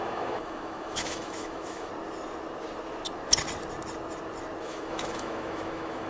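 Paper wind wheel handled on its needle axis: a few short paper clicks and rustles, the sharpest about three and a half seconds in, over a faint steady hum.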